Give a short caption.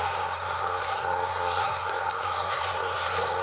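UM328 two-stroke brushcutter engine running steadily with a high, even whine. Its 2.4 mm nylon trimmer line is cutting grass down to the soil.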